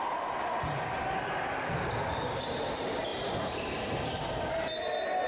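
Volleyball rally in a large gymnasium: sharp thuds of the ball being struck a few times, with players' calls and shouts in the echoing hall.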